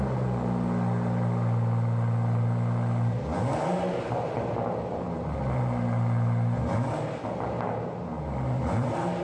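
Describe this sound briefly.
BMW 540i G30's 3.0-litre turbocharged straight-six, breathing through a custom aftermarket exhaust with quad tailpipes.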